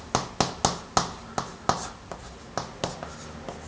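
Chalk tapping and scratching on a chalkboard as handwritten characters are written: a quick run of short, sharp strokes, about three a second, that thins out toward the end.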